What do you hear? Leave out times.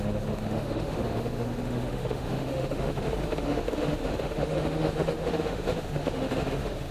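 2004 Porsche 996's flat-six engine heard from inside the cabin, pulling hard through the gears on track. Its pitch rises in several long climbs, broken by gear changes and lifts for corners, over steady road noise.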